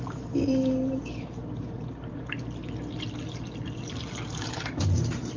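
Water dripping into a large aluminium stockpot of hot hair-dye water, with one louder splash about four and a half seconds in.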